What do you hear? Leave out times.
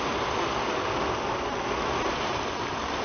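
Water from a garden hose spraying steadily onto a dome tent's fabric in a hiss of water, during a leak test of the tent.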